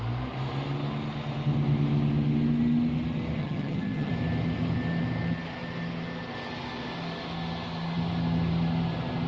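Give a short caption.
Northern Class 170 Turbostar diesel multiple unit.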